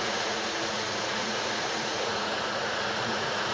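A single spoken word at the start, then steady background hiss with a faint low hum that does not change.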